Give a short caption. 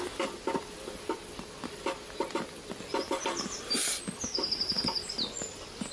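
Handling noise from a carp weigh sling being hooked onto a scale: irregular knocks, clatters and rustles of its frame and fabric.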